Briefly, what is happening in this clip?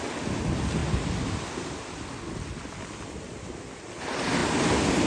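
Sea surf breaking and washing up the shore, with wind buffeting the microphone.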